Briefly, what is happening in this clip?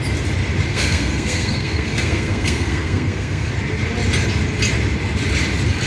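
Freight train of open-top wagons rolling steadily past: a continuous low rumble of steel wheels on rail, broken by irregular clicks and clunks as the wheels cross rail joints.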